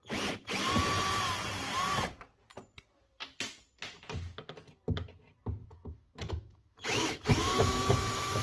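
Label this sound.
cordless drill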